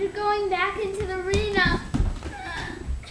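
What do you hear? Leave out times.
A girl's voice crying out in distress.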